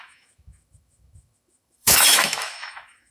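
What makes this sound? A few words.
rifle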